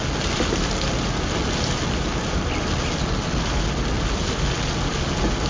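Water from a plastic watering can splashing and pattering steadily onto broad plant leaves and potting soil.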